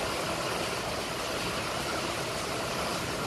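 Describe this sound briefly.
Heavy rain pouring in strong wind: a steady, loud rush of rain.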